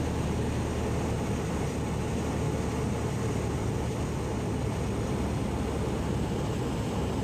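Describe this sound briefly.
Light propeller airplane's engine and propeller running steadily, with airflow noise, heard inside the cabin during the descent toward landing. A low hum sits under the rushing noise and holds steady throughout.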